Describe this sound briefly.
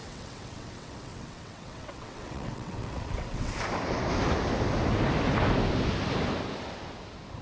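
Ocean surf breaking and washing up a sandy beach.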